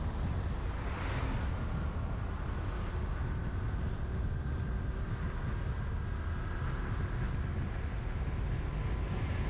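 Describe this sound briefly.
Wind rumbling steadily on the microphone of a camera moving along a street, over light traffic noise.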